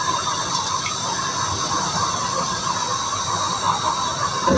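Steady hiss from cooking oil heating in a pan over a gas burner.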